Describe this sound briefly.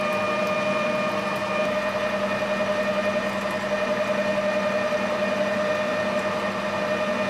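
Metal lathe running steadily with its chuck spinning, a 5 mm tapping drill in the tailstock boring into hex bar stock; the machine gives a constant hum with a few steady tones.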